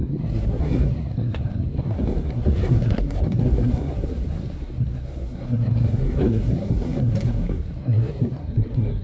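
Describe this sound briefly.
Off-road 4x4's engine running at low speed as it crawls over a rocky trail, heard from inside the vehicle as an uneven low rumble.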